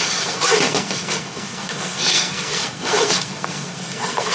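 Zipper of a 5.11 backpack's main compartment being unzipped in several short pulls.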